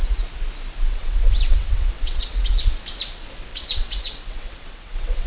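Bird calling: a quick series of about six short, high notes, each falling in pitch, about one and a half seconds in, over a steady low rumble.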